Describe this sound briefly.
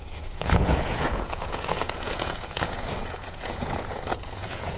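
Reformed gym chalk being crushed and crumbled by hand: many small dry crunches and clicks of chunks breaking, with powder sifting down.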